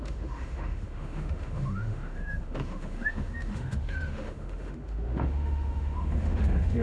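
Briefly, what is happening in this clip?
Car driving.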